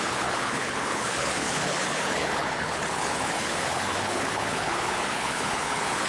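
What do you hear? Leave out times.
Road traffic: cars passing along a busy road.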